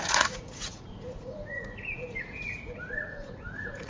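Giant panda crunching a bamboo shoot: a few loud, crisp crunches at the start and another near the end. Birds chirp faintly in between.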